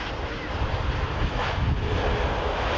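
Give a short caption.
Boeing 737 MAX 8's CFM LEAP-1B jet engines during the landing roll, with wind gusting on the microphone.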